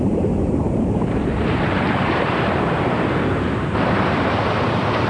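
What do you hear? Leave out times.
Rushing, surf-like water noise over a steady low hum.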